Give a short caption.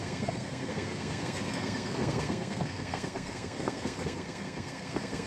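A passenger train running at speed, heard from an open coach doorway: a steady rumble and rush of wheels on rail and wind, with scattered irregular clicks from the track.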